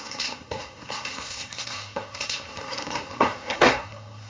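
Cardboard takeout chicken box being handled and set aside: light rustling and a few knocks, with one loud knock about three and a half seconds in.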